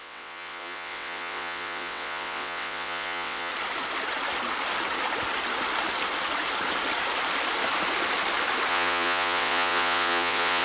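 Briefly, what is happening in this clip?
Steady rush and splash of water falling from a pool's raised-wall waterfall spouts into the pool.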